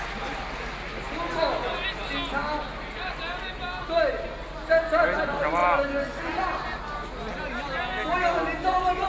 Protest, University students gathered to protest the government
Binaural recordings
Zhongzheng District, Zhènjiāng Street, 5號3樓, 20 March 2014